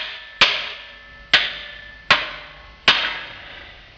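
Hammer blows on a steel tube and bracket: five sharp strikes, a little under a second apart, each leaving a short metallic ring.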